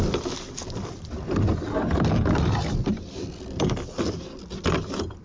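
Plastic kayak hull knocking and scraping while being pushed off the bank into the water, with a series of irregular thumps about a second apart and gear rattling.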